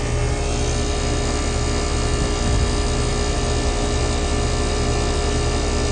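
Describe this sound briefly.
Heat pump outdoor unit running in heating, its compressor and fan giving a steady low hum.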